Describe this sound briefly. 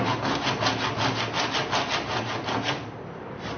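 Hand saw cutting through a wooden board in steady back-and-forth strokes, the teeth rasping fast, with the sawing stopping briefly a few times.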